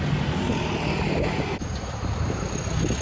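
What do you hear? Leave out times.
Road traffic rumbling past on a bridge, with wind on the microphone.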